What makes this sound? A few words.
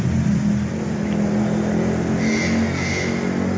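engine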